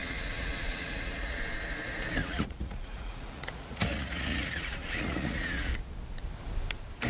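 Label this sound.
drill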